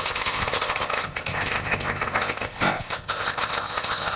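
A hand screwdriver turning a bolt into the black ball-screw end bearing block, with rapid, continuous clicking.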